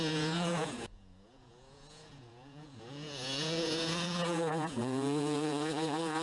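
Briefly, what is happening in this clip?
2006 Kawasaki KX250's single-cylinder two-stroke engine revving hard through the gears as the dirt bike is ridden around the track, the pitch climbing and dropping with each gear change.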